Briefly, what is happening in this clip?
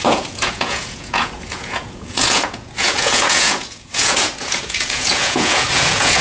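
Plastic bubble wrap and packing tape being pulled apart and crinkled by hand while a small package is unwrapped: an irregular run of rustles and sharp crackles.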